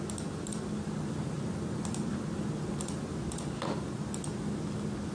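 Light, sharp clicks from working a computer's mouse and keys while switching charts, about eight of them at irregular moments and some in quick pairs, the strongest about three and a half seconds in. A steady low hum runs underneath.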